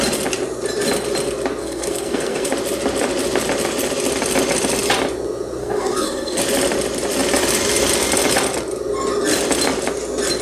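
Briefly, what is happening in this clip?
Domestic-style sewing machine running, sewing an understitch close to the edge of the seam.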